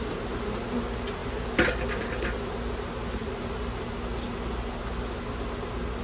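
Honeybees buzzing steadily around an opened hive, a continuous hum of many wings. About one and a half seconds in there is one sharp knock, followed by a few lighter clicks.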